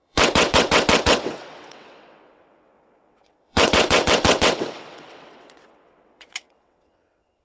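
Pistol fired in two rapid strings of about seven shots each, roughly six or seven shots a second, the strings about three seconds apart. Each string trails off in an echo, and two faint clicks follow a couple of seconds after the second string.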